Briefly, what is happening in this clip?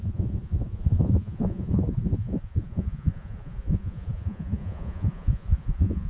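Wind buffeting the microphone in uneven gusts.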